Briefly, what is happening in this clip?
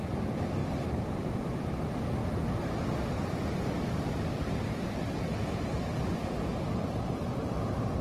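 Sea surf: waves breaking and washing up a sand beach at high tide, a steady rushing hiss.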